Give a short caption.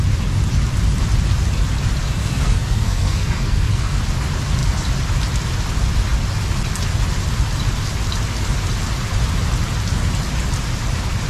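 Heavy rain falling steadily, with thunder rumbling in the background.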